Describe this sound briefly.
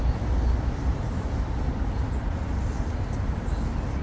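Steady low rumble of urban background noise, with no distinct events standing out.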